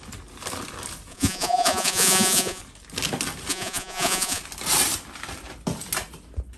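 Tissue paper and a paper gift bag crinkling and rustling in irregular bursts as a present is pulled out, loudest about two seconds in and again near five seconds.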